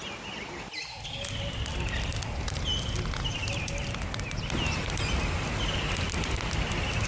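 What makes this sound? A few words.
campfire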